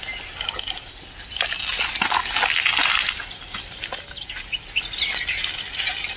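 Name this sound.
brush rustling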